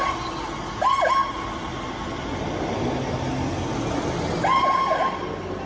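Emergency vehicle siren giving short chirps, each a quick falling-and-rising sweep in groups of two or three: one at the start, one about a second in, and one near five seconds. A vehicle engine rumbles low underneath.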